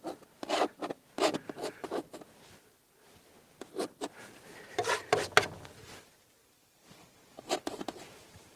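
Palette knife scraping and dabbing oil paint onto a canvas, in quick irregular strokes and light ticks with two short pauses.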